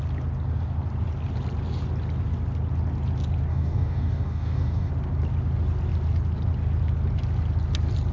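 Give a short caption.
Kayak moving across the water.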